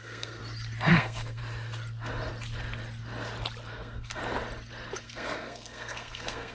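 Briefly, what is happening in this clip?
Footsteps and rustling through grass and brush at a pond's edge, a run of irregular soft knocks and swishes.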